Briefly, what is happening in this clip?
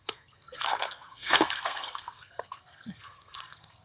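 Water splashing and sloshing as a spade digs and shifts wet mud in a flooded irrigation channel, coming in three longer bursts and several shorter ones, with sharp knocks in between.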